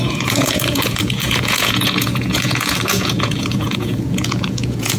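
Small plastic charm packets crinkling and crackling as they are handled and opened, busiest in the first three seconds, with one sharper click a little after three seconds in.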